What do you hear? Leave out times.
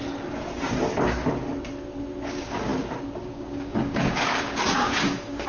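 Irregular knocks, scrapes and rattles of a shop vacuum's hose being handled and dragged about.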